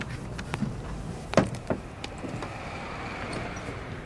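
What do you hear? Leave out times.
Light handling noises: a few sharp clicks and knocks.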